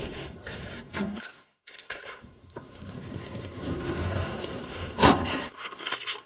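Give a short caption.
Steel scraping and rubbing as a small dyed knife blank is worked by hand against a flat surface, in uneven strokes with short pauses.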